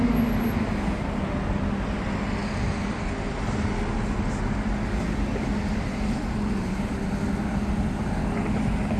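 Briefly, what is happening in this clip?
City street traffic as an articulated Mercedes-Benz city bus pulls away and drives off.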